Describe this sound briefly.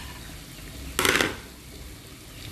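Banana bread dough balls deep-frying in oil in a wok, a steady sizzle.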